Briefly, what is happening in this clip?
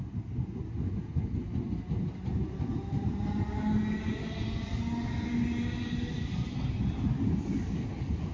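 Southern Class 455 electric multiple unit pulling away, its traction motors whining in several tones that climb in pitch as it accelerates, over a heavy rumble of wheels on the rails.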